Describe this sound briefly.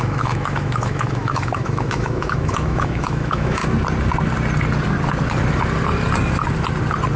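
Hoofbeats of several horses walking on a concrete path.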